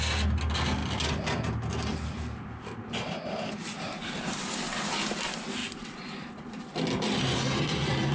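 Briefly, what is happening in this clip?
A steel scriber scratching along the edge of a sheet-steel patch panel, scribing cutting lines.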